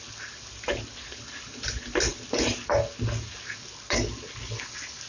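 Spatula scraping and knocking against a wok while stirring frying onions: a few irregular scrapes and clicks, the sharpest about two and a half and four seconds in.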